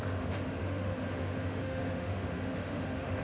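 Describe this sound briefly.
Caterpillar 320D L long-arm excavator's six-cylinder diesel engine running steadily under digging load.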